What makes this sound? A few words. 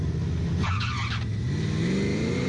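race car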